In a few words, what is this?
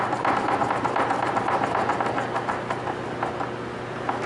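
screwdriver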